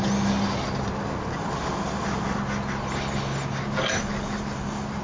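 Hands working a conduit strap held in a bench vise: faint handling noise with one sharp click about three and a half seconds in, over a steady low hum.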